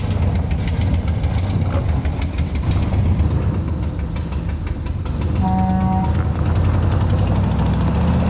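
Engine of a square-body Chevy pickup running off-screen with a steady rumble and fast knocking, with a short horn honk about five and a half seconds in; the engine is louder after that.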